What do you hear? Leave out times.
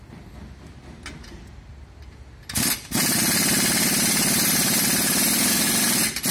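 An impact wrench hammering on the nut at the top of a strut's shock-absorber rod, held in a coil-spring compressor.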